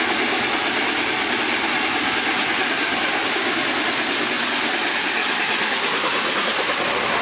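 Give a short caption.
LNER Peppercorn Class A1 steam locomotive 60163 Tornado working uphill past at close range.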